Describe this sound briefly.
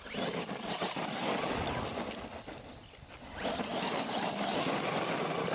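HSP Wolverine 4x4 brushless RC monster truck running hard on loose gravel: tyres crunching and spraying gravel, swelling and easing in three surges as it is throttled.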